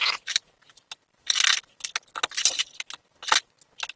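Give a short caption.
Small parts being handled on a workbench: Peltier modules set down on a copper plate and their lead wires moved, giving irregular light clicks, taps and short scrapes with gaps between them.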